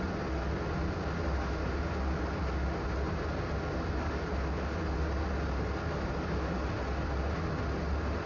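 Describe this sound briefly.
AER Control Systems APB 4250 downdraft table's extraction fan running steadily under load, a loud even rush of air over a low hum, with the suction pulling smoke down through the perforated table top.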